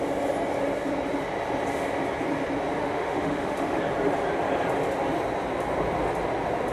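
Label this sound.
subway train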